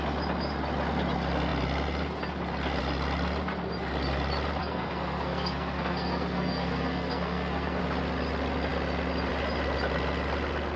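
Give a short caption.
Caterpillar No.6 track loader shovel's diesel engine running steadily as the crawler drives off a trailer.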